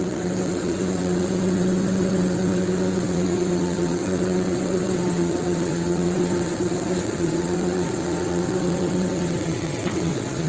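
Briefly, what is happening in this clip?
Engine running steadily at a constant pitch.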